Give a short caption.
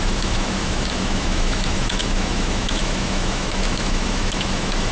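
Computer keyboard typing: irregular, scattered keystrokes.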